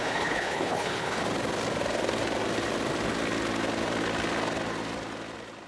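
Military utility helicopter's rotor and turbine running loudly as it lifts off and climbs away, with a steady rotor beat; the sound fades away near the end.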